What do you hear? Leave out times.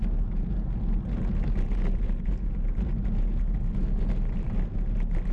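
Wind buffeting the microphone of a camera riding along on a bicycle: a steady low rumble with frequent crackles.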